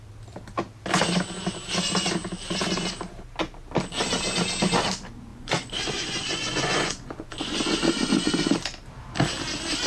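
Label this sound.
power driver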